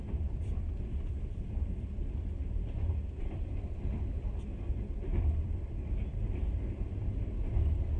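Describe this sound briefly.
Passenger train running at speed, heard from inside the carriage: a steady low rumble of the car and its wheels on the rails.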